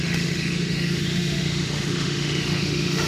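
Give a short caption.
A small engine running steadily: an even, low drone that holds at one pitch without change.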